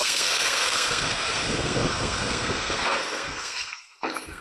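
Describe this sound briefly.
Diced raw potatoes frying in hot oil in a kazan.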